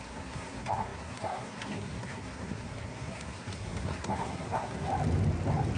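Heavy rain with big drops falling and hitting surfaces. A low rumble of thunder builds from about two-thirds of the way in and grows louder near the end.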